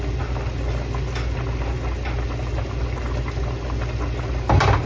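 Beef simmering in a big stainless steel stock pot: scattered small bubbling pops over a steady low hum. Near the end there is a single loud knock as a hand takes hold of the pot.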